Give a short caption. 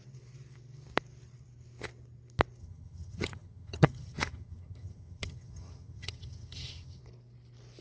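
Irregular sharp clicks of fingers tapping a smartphone's touchscreen.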